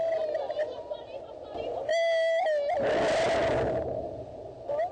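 People's voices yelling and whooping without words, with a loud held cry about two seconds in, followed by about a second of rushing noise.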